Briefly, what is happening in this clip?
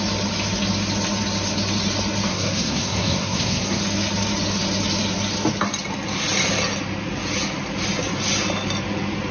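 Salter hot air fryer running: a steady fan hum with a rush of hot air.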